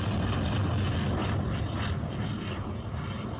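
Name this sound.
rocket motor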